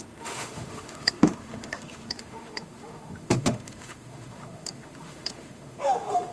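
Electric trolling motor running with a steady low hum as it pushes the kayak along, with a few sharp knocks, the loudest about one and about three seconds in.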